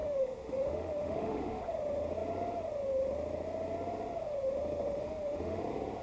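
Early Citroën 2CV's air-cooled flat-twin engine starting and running, with a whine that rises and falls smoothly about once a second as the revs swell and ease.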